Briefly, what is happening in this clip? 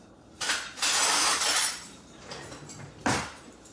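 Metal kitchenware being handled at the stove.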